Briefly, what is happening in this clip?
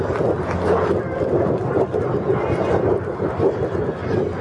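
Aerobatic display airplanes' engines droning in the distance, a steady noisy drone.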